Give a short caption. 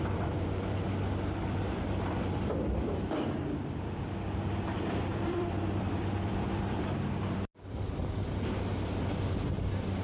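Heavy sugar-mill machinery running steadily, a clattering din over a low hum, with a few sharp metallic clanks.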